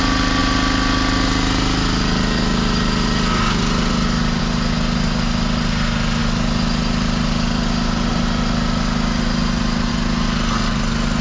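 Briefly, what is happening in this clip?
An engine running steadily at a constant level, its pitch shifting slightly now and then.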